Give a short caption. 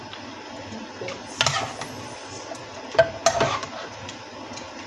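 A utensil clinking, knocking and scraping against a blender jar and a saucepan as blended broccoli soup is scooped and tipped out of the jar.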